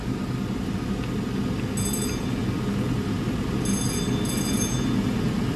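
A steady low mechanical drone with a faint hum in it, and brief faint high-pitched tones about one and a half seconds in and again around three and a half to four and a half seconds in.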